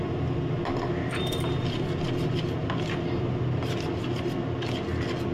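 Dry bread crumbs rustling and being scraped about in a dish, with a few light clicks, over a steady low hum.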